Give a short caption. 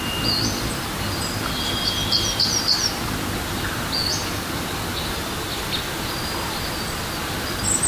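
Forest stream running with a steady rush of water, and small birds chirping and calling above it throughout.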